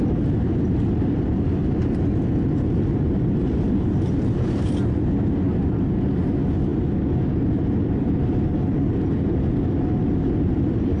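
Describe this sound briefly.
Cabin noise of a Boeing 787-8 rolling on the runway: a steady low rumble of jet engines and wheels, with a few faint clicks.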